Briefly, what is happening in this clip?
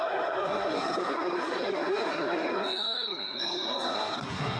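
Futsal game in a reverberant gym hall: players calling out, with the thuds of the ball being kicked and bounced on the floor.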